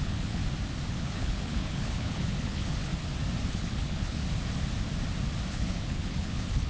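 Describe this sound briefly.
Floodwater pouring over a dam spillway and churning in the pool below: a steady, loud rush of falling water with a low rumble underneath. The fall is running in flood, swollen with hurricane runoff.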